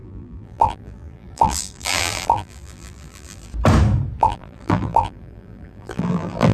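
A string of about nine short, hollow pops, a couple of them in quick pairs near the end, with a brief hiss about one and a half seconds in.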